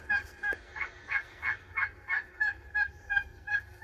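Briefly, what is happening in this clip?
Turkey calls.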